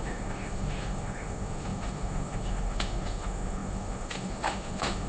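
Close-up eating sounds: quiet chewing, with a few sharp, crisp crunches near the end as a fresh cucumber slice is bitten, over a constant faint high hiss.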